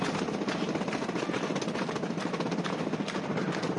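Footsteps of someone walking on a paved path: many irregular short taps over a steady outdoor background noise.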